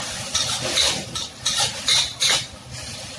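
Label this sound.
wok spatula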